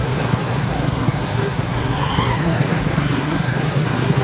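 A baby macaque gives one short, high coo call a little over two seconds in, rising and then dipping slightly, over a steady low background rumble.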